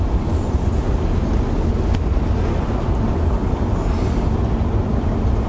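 Steady low rumble of a car driving, engine and tyre noise heard from inside the cabin, with a sharp click right at the start and another about one and a half seconds in.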